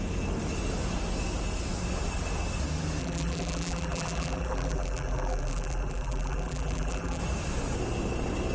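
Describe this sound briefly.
Car wash high-pressure wand spraying water into a pickup's engine bay to blast off dirt and debris: a loud, steady hiss of spray over a low drone, with a thin steady whine running through most of it.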